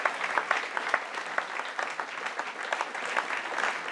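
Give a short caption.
Audience applauding.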